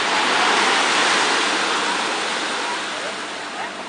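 A small sea wave washing up onto a sandy beach: a rushing hiss that swells about a second in and then slowly dies away.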